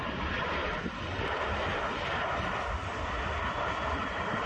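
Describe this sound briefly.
Airliner jet engines running loud and steady, a faint whine over a deep rumble.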